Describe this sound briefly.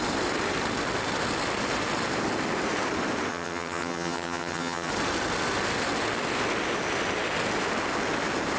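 Suzuki DR650's single-cylinder four-stroke engine running at a steady cruise along a gravel road, its sound mixed with the rush of wind and tyre noise on the bike-mounted microphone.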